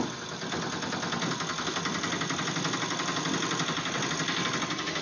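Engine-like sound for a toy e-rickshaw driving off: a fast, even rattle at a steady level that stops abruptly at the end.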